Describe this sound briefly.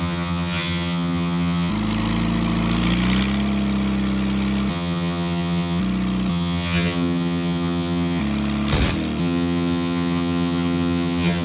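Isuzu 4BD1 four-cylinder non-turbo diesel engine running on a test run, revved up and down a few times.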